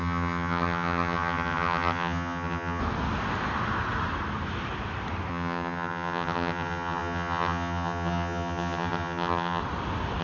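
Steady hiss of distant road traffic that swells and eases every few seconds, with low wind rumble on the microphone.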